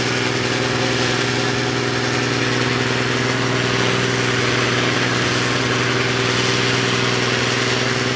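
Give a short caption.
Diesel engine of a 6x6 off-road trial truck running at steady revs as it crawls over rocks.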